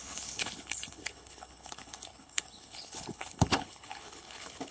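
A goat's hooves tapping and shifting on a wooden step: scattered faint clicks, with two louder knocks close together about three and a half seconds in.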